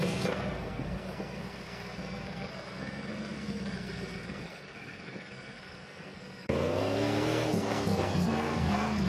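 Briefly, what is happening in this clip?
Off-road 4x4 engine revving up and down over and over.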